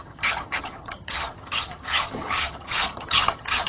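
Socket ratchet wrench clicking in quick, even strokes, about two to three bursts of pawl clicks a second, as a bolt is run down.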